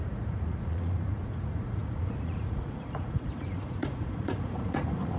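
Four sharp, evenly spaced knocks a little under half a second apart, about three and a half seconds in, over a faint low steady hum.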